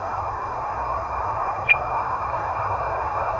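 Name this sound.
RC airplane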